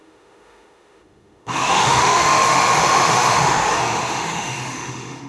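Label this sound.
electric drill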